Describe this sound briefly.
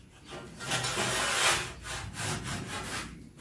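A wooden block scraped and slid across a steel work stand.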